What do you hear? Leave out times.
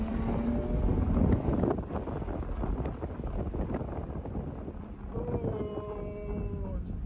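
BMW M4 Competition's twin-turbo straight-six heard from inside the cabin while driving, with a steady low rumble.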